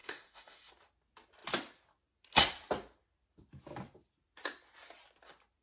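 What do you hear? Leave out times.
Nerf N-Strike Blazin' Bow being shot repeatedly: the pull-back-and-release spring plunger firing its big foam arrows, with arrows smacking into the target and wall. It makes about twenty sharp thumps and smacks, often two in quick succession.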